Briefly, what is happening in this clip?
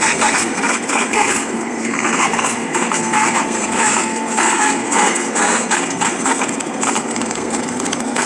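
JPT 100 W fiber laser marking machine engraving the coating of a blue cup: a steady hum with a thin steady whine, under an irregular crackling hiss as the laser spot burns the mark.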